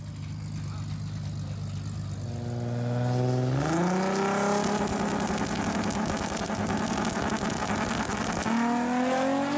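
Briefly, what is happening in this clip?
Turbocharged Toyota Supra engine revving and accelerating hard in a string of short clips that cut abruptly from one to the next, its pitch climbing and falling with the throttle and gear changes.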